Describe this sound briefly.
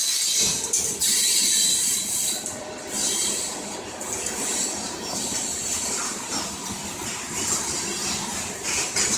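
Hopper cars of a CSX rock train rolling past close by, with steady wheel-on-rail noise.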